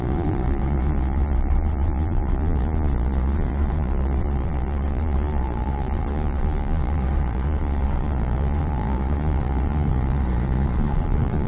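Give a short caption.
Semi truck driving on the highway, heard from inside the cab: a steady low engine drone mixed with road noise.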